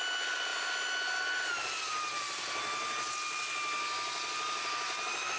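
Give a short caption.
Power tools working the face of a black locust log slice flat.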